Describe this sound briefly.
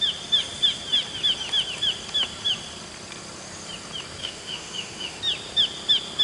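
A bird singing.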